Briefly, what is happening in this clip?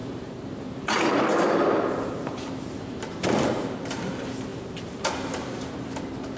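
Scattered knocks and clatters from hand layout tools, a square and a pencil, being set down and handled against a wooden timber.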